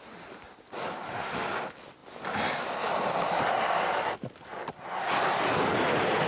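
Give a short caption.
Loaded plastic fishing sled dragged by a rope up through snow.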